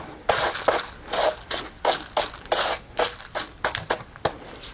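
Hand brush sweeping steel drill swarf across a duct-taped engine block deck into a plastic dustpan: a run of short, scratchy brush strokes, about two to three a second.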